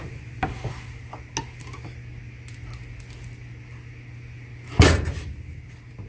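Soap loaf being handled on a wire soap cutter: a few light clicks and taps in the first couple of seconds, then one loud knock about five seconds in.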